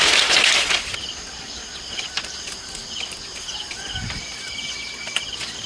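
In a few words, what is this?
bamboo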